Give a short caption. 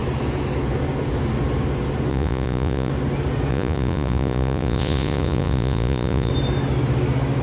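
Metra commuter train of bilevel gallery cars rolling past with a steady low drone and the rumble of wheels on rail.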